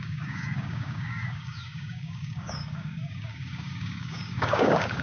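Water splashing and dripping as a wet nylon fishing net is hauled out of the water into a boat, with one loud splash about five seconds in. Short bird chirps and calls sound faintly now and then.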